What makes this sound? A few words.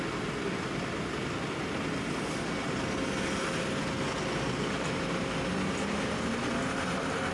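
vehicle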